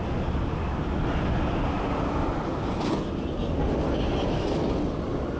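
Steady rumble of wind on an action camera's microphone and bicycle tyres rolling over the road as a mountain bike is ridden, with a couple of brief rattles about two and a half and four and a half seconds in.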